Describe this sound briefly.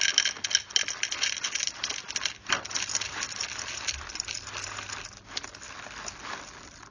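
Whole coffee beans poured from a bag into a clear plastic cup, rattling and clattering densely with the bag crinkling.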